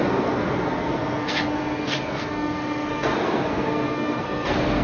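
Steady hum and rumble of running machinery, with a few sharp clicks near the middle. The low rumble grows stronger near the end.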